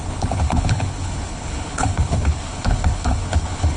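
Typing on a computer keyboard: sparse, irregular key clicks, one sharper than the rest about two seconds in.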